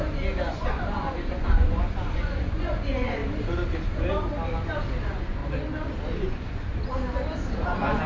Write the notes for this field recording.
Outside the station, Traffic Sound